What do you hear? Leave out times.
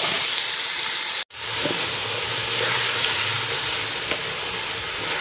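Diced tinda (apple gourd) sizzling in hot oil just after going into the pan, stirred with a spatula that adds a few light clicks and scrapes.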